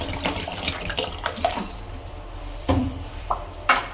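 Water poured from a plastic bottle into a pot of boiling rice, splashing and bubbling, with two sharp knocks about a second apart near the end.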